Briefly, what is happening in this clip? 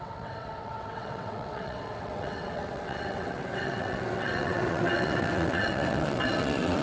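Amtrak Siemens ACS-64 electric locomotive and its passenger train approaching and running in alongside the platform, growing steadily louder, with a whine that falls in pitch as it nears.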